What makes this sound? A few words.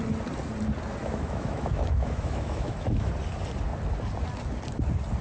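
wind noise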